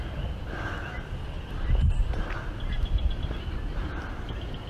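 Walking outdoors with a handheld camera: a low wind rumble on the microphone, soft steps and breaths, and a bird's faint rapid chirping trill twice.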